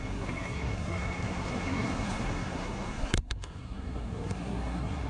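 Steady street traffic rumble, with a faint thin high tone that stops about two seconds in. A few sharp clicks come about three seconds in.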